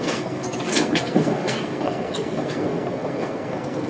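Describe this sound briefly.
Running sound heard aboard a JR Kyushu 303 series electric train, in motor car MoHa 303-102: a steady rumble of the train under way.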